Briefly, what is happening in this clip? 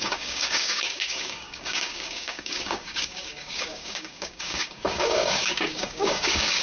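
Bubble wrap and plastic packing wrap crinkling and rustling as a taped cardboard parcel is handled and unwrapped by hand, with many irregular sharp crackles and some tearing.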